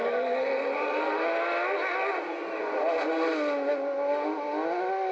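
Rally car engine at full throttle, its pitch climbing and dropping through gear changes and corners. The sound cuts off abruptly near the end.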